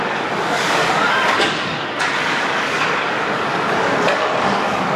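Ice hockey game in an arena: a steady hiss of rink and crowd noise, broken by about four sharp knocks from play on the ice.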